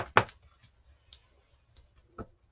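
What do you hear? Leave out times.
Light, irregular taps and knocks of stamping supplies being handled and set down on a craft mat.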